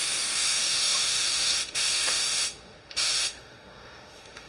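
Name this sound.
spray bottle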